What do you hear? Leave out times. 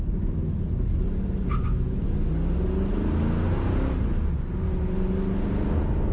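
Ford 351 Windsor V8 with a Race Demon four-barrel carburetor, heard from inside the cabin.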